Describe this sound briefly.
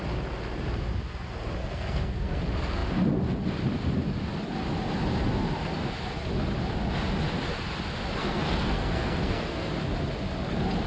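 Microburst storm wind blowing hard across a sailboat, buffeting the microphone in gusts, with rough water splashing around the hull.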